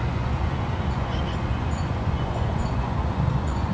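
Outdoor ambience: a steady low rumble with a few faint, short, high tinkling tones scattered through the middle and latter part.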